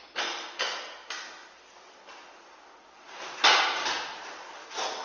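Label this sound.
BMX bike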